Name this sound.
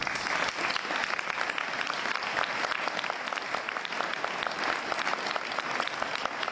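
applause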